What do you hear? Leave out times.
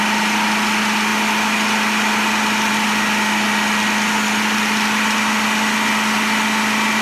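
Electric food processor motor running loud and steady, chopping biscuits into fine crumbs.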